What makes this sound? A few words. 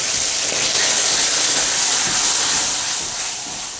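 sizzling caramel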